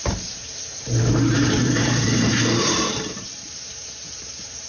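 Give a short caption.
Kitchen faucet running water into the sink.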